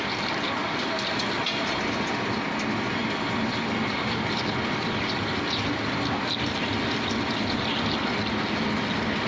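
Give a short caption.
Jinan Fast HZ500 CNC drilling machine cutting a steel part, a steady, even machining noise from the spindle and tool, with coolant spraying onto the cut.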